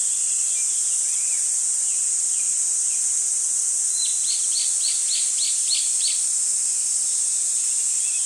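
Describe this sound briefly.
A steady high-pitched insect chorus.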